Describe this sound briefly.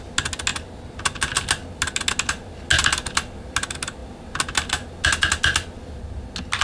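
Typing on Magicforce Smart 68 mini mechanical keyboards with tactile Gateron Brown switches. The keys clack in irregular runs with short pauses between them, and the boards are typed on in turn.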